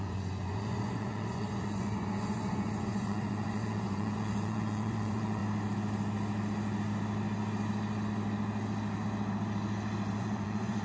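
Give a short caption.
O&K L45 wheel loader's diesel engine running while pushing excavated soil.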